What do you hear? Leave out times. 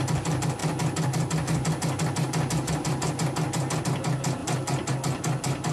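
Computerised household embroidery machine running, its needle stitching a design into hooped fabric in an even, rapid rhythm of strokes, with a low motor hum pulsing in step.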